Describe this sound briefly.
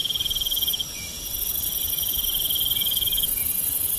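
Night insects chirping.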